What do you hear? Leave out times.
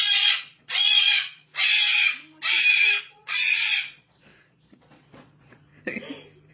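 White cockatoo screeching.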